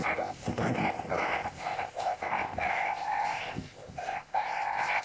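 Spotted hyena squealing in distress, over and over, while a donkey holds it by the ear in its teeth; several of the calls are drawn out for about half a second.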